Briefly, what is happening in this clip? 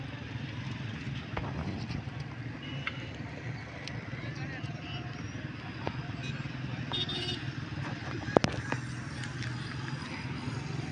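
GE U20C diesel-electric locomotive running with a steady low engine rumble while shunting.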